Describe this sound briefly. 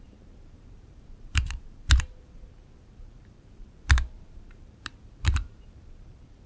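Keys of a Cherry MX mechanical keyboard clacking under typing.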